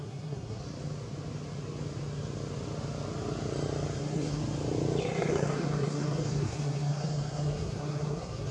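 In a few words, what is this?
vehicle engine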